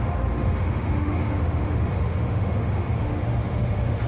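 Amtrak passenger train alongside the platform, giving a steady low hum and rumble.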